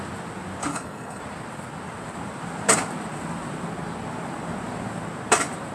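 Three short, sharp sounds from practice weapons being handled and swung during sword drills: one faint about a second in, then two louder ones about two and a half seconds apart.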